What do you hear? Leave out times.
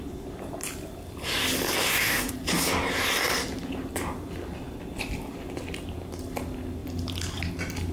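Close-miked eating of chow mein and fried chicken legs: chewing and biting, with many short wet mouth clicks.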